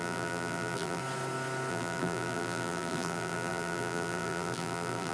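Steady hum with several steady tones from the home haemodialysis machine running, its pump turning, with a few faint ticks.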